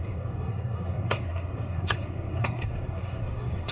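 Close-miked mouth sounds of a man chewing food: sharp, wet lip-and-tongue smacks, about five spread over four seconds.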